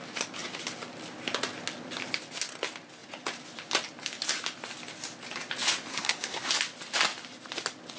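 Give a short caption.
Padded kraft-paper mailer crinkling and crackling as it is handled and worked open by hand, in a run of irregular rustles and sharp crackles.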